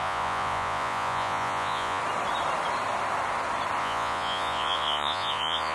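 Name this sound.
outdoor ambience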